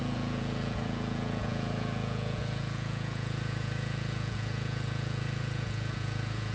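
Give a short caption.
Small engine of an HPG 700 engine-driven hydraulic pump running steadily, driving the pump during a pressure test; the engine has just been serviced because it died when throttled.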